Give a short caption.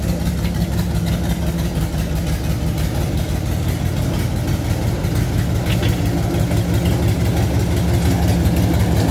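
Narrow-gauge diesel locomotive engine running under load as it pulls a train of passenger carriages away and past at close range, growing louder as it nears.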